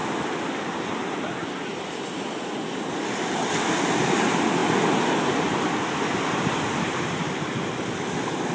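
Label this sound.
ocean waves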